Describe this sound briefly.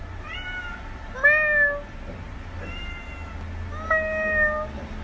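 Calico cat meowing repeatedly.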